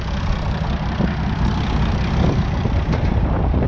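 Diesel engine of a farm tractor fitted with a log-loading crane, idling steadily with a low rumble.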